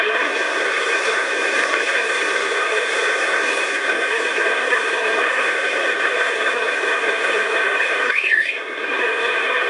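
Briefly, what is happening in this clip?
Radio-controlled model truck driving slowly, giving off a steady droning hum made of several held tones, thin and without bass.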